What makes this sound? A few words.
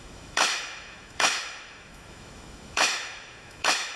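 pistol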